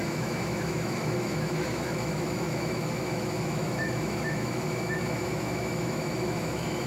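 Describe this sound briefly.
Steady mechanical drone of an ambulift's lift drive running as its cabin is raised toward the aircraft door.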